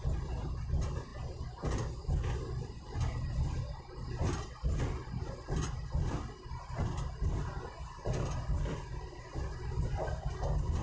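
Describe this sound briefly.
Road and engine noise of a car on the move, heard from inside, with a heavy, gusting low rumble of wind buffeting the microphone.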